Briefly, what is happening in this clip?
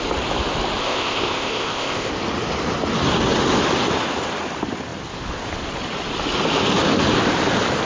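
Sea surf breaking and washing over a cobble beach.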